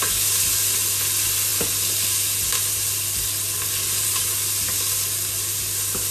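Sliced onions sizzling in hot oil in a stainless steel pot while being stirred with a wooden spoon, with a few light knocks of the spoon against the pot. A steady low hum runs underneath.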